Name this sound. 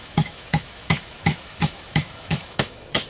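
hand tool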